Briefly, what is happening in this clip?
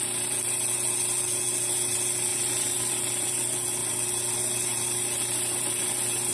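Milwaukee 6236 Portaband band saw running steadily, its blade passing through the widened throat slot of the stand plate without striking it.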